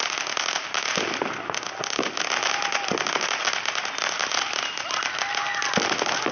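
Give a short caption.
Consumer fireworks and firecrackers going off: dense, rapid crackling and popping with louder bangs here and there.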